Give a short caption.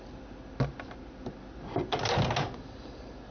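Handling noise from a glass mixing bowl on a kitchen counter: a few light clicks, a knock.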